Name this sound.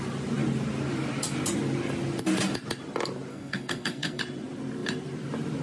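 wrench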